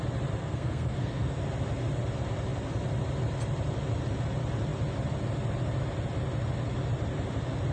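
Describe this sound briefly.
Heavy mining machinery engine running steadily: a deep, even drone with no change in speed.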